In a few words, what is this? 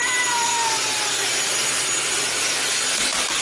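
cat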